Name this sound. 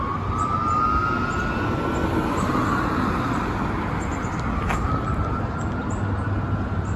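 siren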